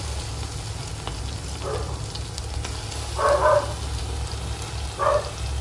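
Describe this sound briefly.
Chopped onion and tomato sizzling in hot oil in a kadhai, stirred with a spatula.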